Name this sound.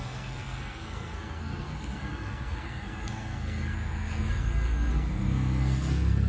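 hair clipper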